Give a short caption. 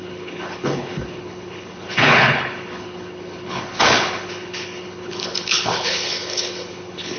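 A few sharp knocks close to the microphone over a steady low hum.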